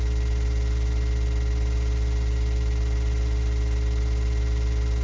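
Loud, steady electrical mains hum in the webcam's audio: a low buzz with a ladder of fixed tones above it and a hiss, unchanging throughout.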